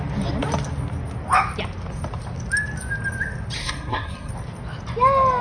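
Puppy whining: a thin high whine about halfway through, then louder short whines that rise and fall in pitch near the end.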